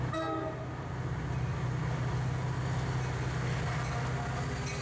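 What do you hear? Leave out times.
Diesel-electric commuter locomotive running with a steady low engine drone as a train moves through the station.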